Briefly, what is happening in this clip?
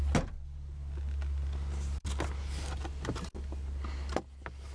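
Electric motors of a 2003 Lincoln Town Car's power passenger seat running as the seat is adjusted.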